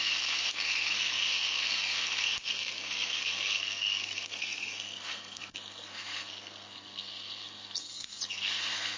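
Hot air rework station blowing hot air onto a phone circuit board to melt the solder on a SIM card reader's pins: a steady high-pitched hiss that weakens after about four and a half seconds, with a few light clicks and a brief louder burst of hiss about eight seconds in.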